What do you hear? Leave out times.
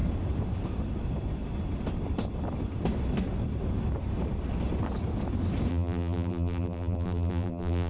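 A freight train of tank wagons running along the track, heard from on board: a steady loud rumble of wheels on rail, with scattered clicks.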